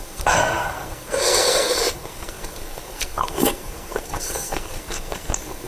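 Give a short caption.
A person eating up close: continual chewing and crunching of kimchi and noodles, broken by several louder slurps of spicy noodle soup.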